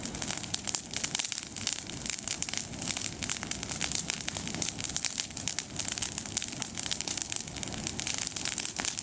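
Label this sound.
bonfire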